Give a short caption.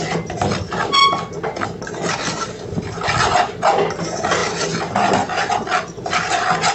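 Metal spoon scraping and stirring dry manioc flour toasting into farofa in a metal saucepan: a continuous gritty rubbing with many small scrapes and clinks against the pan.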